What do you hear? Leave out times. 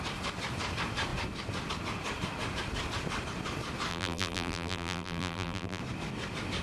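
Steam locomotive 60163 Tornado, a three-cylinder Peppercorn A1 Pacific, working hard as it pulls its train away. Its exhaust gives a rapid, steady beat over a heavy rumble, heard from a carriage window, with the coaches' wheels clattering over the track.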